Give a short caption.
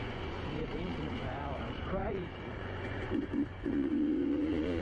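Two-stroke engine of a 2023 KTM 300 enduro dirt bike under way, its revs rising and falling again and again as it is ridden.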